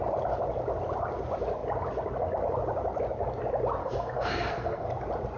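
Dry ice bubbling in warm water under a soap-film dome: a steady, crackling fizz of many fine pops. A brief breathy hiss about four and a half seconds in.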